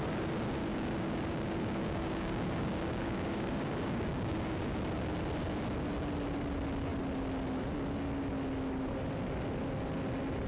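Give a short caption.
Yamaha XJ6 motorcycle engine running at a steady road cruise.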